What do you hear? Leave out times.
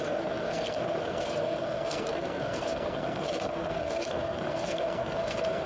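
Bicycle rolling along a road: a steady rush of tyre and wind noise, with frequent irregular clicks and rattles.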